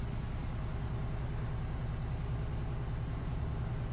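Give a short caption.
Tractor-trailer truck's diesel engine running steadily while the truck rolls slowly, heard from inside the cab as a loud, even low drone.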